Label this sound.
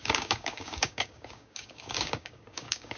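plastic bag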